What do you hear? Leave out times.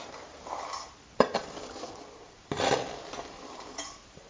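Chopped chocolate couverture scraped with a knife off a plastic cutting board into a small stainless-steel bowl.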